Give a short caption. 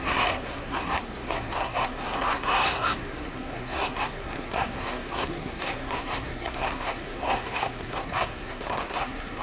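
Pointed dip-pen nib scratching on paper in a run of short strokes.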